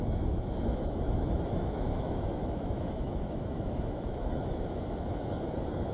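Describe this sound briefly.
Rough surf washing and churning against a rock ledge, a steady rushing sound, with wind buffeting the microphone.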